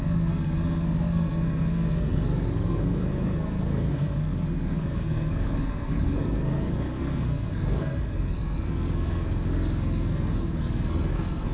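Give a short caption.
Motors and propellers of a Blade 250 racing quadcopter, heard from its own onboard camera, buzzing loudly and steadily in flight, the pitch drifting up and down a little with the throttle.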